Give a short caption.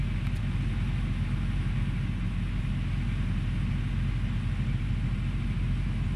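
A steady, unvarying low mechanical hum with a hiss over it, like an engine or machine running, loud enough to bury the cat's chewing.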